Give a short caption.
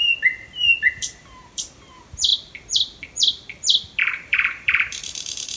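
A nightingale singing close by: a long run of varied phrases made of rapid repeated notes, dry buzzy rattles, short whistles and hissing trills, each phrase separated by a brief pause.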